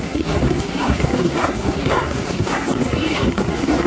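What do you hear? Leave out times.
Wind rushing on the microphone while a loaded gear sled is towed over snow.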